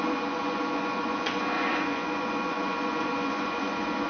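Lincoln Power MIG 210 MP wire feed motor and drive rolls running steadily, feeding wire with a steady whine, faint irregular ticks and one sharp click about one and a half seconds in. The drive roll assembly is bouncing up and down as it feeds, which the owner puts down to something in the wire drive not being machined right.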